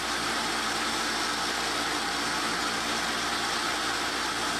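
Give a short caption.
Harbor Freight 1x30 belt sander running with a steady motor hum while a broadhead is held against the moving belt and sharpened, raising a burr on the edge.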